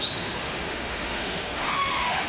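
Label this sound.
trickling water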